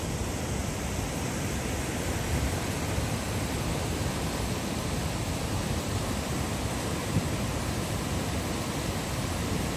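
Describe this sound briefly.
Steady rush of a wide, high-volume waterfall pouring over a ledge into churning white-water rapids.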